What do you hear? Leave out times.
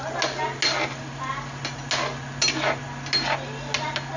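Vegetables sizzling in a frying pan while a spoon stirs them, knocking and scraping against the pan in many short, sharp clicks. A steady low hum runs underneath.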